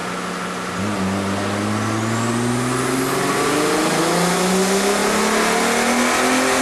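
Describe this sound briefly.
Ford F-150's 3.5 L twin-turbo EcoBoost V6 under wide-open throttle on a chassis dyno.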